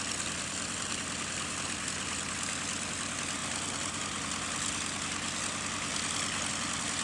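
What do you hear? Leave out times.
Wright R-2600 twin-row radial engines of a B-25J bomber idling steadily with propellers turning.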